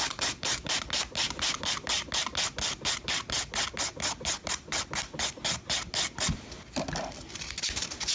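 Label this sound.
nail buffer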